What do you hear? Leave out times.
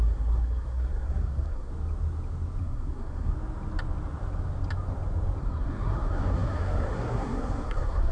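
Road and engine noise of a car driving, picked up by a dashcam's microphone inside the cabin: a steady low rumble.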